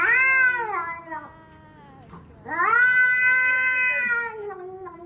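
A grey domestic cat yowling at a reaching hand in one long, drawn-out call that swells twice, rising in pitch and then sinking back to a lower held note.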